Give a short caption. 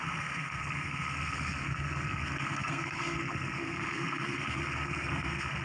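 Diesel engines of a CAT mini excavator and a concrete mixer truck running steadily while the excavator works its arm.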